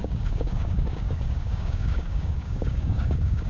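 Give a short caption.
Wind rumbling steadily on the microphone during a downhill ski run, with skis scraping and ticking over rough, sun-cupped spring snow.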